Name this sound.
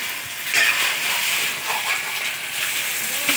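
frying food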